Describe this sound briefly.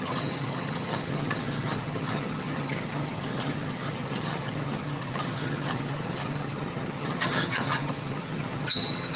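Steel bushing press tool being unscrewed and taken apart by hand: quiet small clicks.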